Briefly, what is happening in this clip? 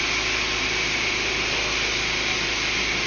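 Car-wash high-pressure spray wand blasting water onto a sprint car: a loud, steady hiss.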